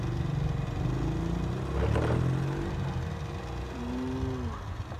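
A small engine running, its pitch wavering and gliding, with a louder swell about two seconds in.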